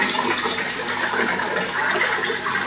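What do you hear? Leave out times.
Pond water churning and bubbling around an underwater camera as a dense crowd of koi jostles at the surface, with scattered small clicks and splashes.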